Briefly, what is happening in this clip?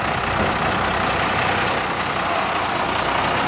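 International 466 diesel engine running steadily while the dump truck's hydraulic hoist lowers the raised box.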